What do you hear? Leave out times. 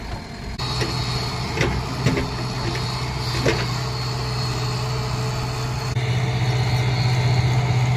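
Heavy diesel machinery, a JCB backhoe loader and a JCB tracked excavator, running and working earth. The engine sound changes abruptly several times.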